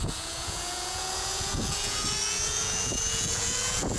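Gaui X3 electric RC helicopter spooling up and taking off: a motor and rotor whine rising steadily in pitch over a low rumble of rotor wash.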